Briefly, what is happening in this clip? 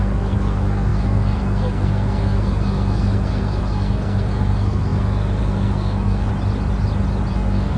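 A steady low engine drone, with many short high bird chirps over it.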